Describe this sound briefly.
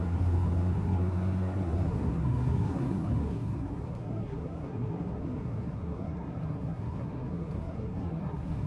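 Diesel engine of a single-deck bus heard from inside the passenger saloon.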